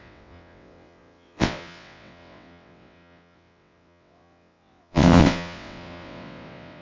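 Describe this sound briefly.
Aerial firework shells bursting.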